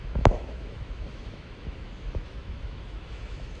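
Open-air background rumble and hiss, with a single sharp knock about half a second in.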